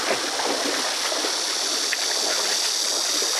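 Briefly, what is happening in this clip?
Shallow stream water.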